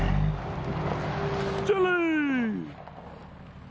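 Toyota Land Cruiser engine running with a steady low hum. About two seconds in, a whine slides steadily down in pitch for about a second, and the sound then falls to a much quieter low hum.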